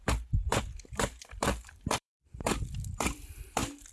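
A knife chopping food on a cutting board, with sharp, even strokes about two a second and a short break a little past halfway.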